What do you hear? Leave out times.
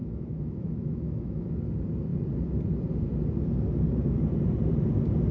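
Steady low drone of an airliner at cruise altitude heard inside the passenger cabin: jet engine and airflow noise.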